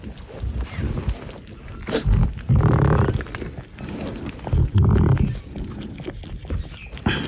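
Sheep bleating twice, two short, low calls about two seconds apart.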